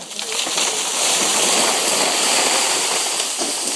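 Large eucalyptus tree falling after being felled: a continuous crash of snapping branches and thrashing leaves as it comes down through the surrounding trees and brush, building about half a second in and easing off near the end.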